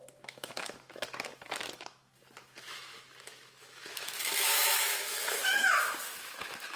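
A plastic bag crinkling as it is handled and opened, then dry rice pouring from the bag into a plastic canister with a loud rushing hiss from about halfway through.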